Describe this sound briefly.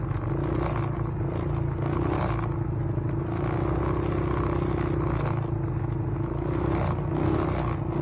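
A vehicle's steady running rumble with a constant drone.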